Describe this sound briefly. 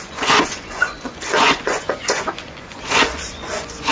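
A cleaver chopping fresh mint on a wooden cutting board.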